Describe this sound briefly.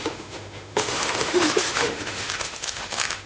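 Unboxing a Hario V60 pour-over kit: plastic wrapping crinkling and cardboard packaging rustling in several bursts, with light knocks and taps as the glass server and other pieces are handled and set down on a wicker table.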